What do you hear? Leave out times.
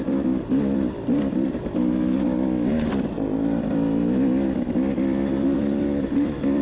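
Enduro dirt bike engine under constant throttle changes, heard from on the bike, revving up and falling back again and again as it climbs and picks its way along a rough trail.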